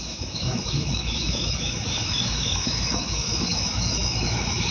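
Crickets chirping in a steady night chorus, a high pulsing trill. A faint irregular low rumble runs underneath.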